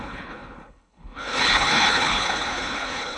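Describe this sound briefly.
A person's breathing.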